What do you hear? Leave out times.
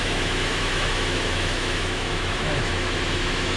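Nissan Frontier's 4.0-litre V6 idling steadily with the hood open, left running so the automatic transmission fluid can be checked.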